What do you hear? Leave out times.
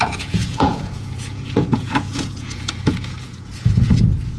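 Irregular clicks and knocks of a screwdriver being fitted against the metal lock ring on top of a fuel tank.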